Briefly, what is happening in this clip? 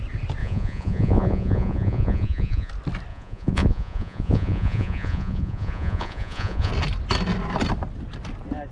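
Wind buffeting the microphone in a heavy low rumble.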